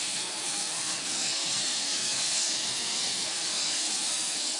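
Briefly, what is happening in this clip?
Oxyacetylene torch with a rosebud heating tip burning with a steady hiss, playing its flame along the edge of a Damascus steel blade to heat it for differential hardening.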